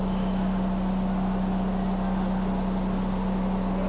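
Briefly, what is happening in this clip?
Steady loud machinery hum, a pump-like drone, with a constant rush of flowing water over it, the running noise of a water treatment plant's filter unit.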